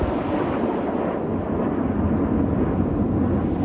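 Steady rushing jet noise of Red Arrows BAE Hawk T1 jets flying overhead in formation.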